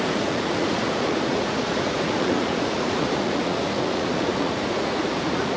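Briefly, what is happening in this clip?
Ocean surf washing onto a sandy beach.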